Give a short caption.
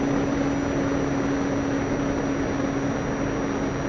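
Parkzone Radian electric glider's brushless motor and propeller running at steady throttle: a steady hum with a faint high whine over the rush of air past the onboard camera.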